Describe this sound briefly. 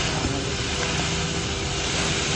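Small dry seeds poured from a plastic bag into a small glass jar.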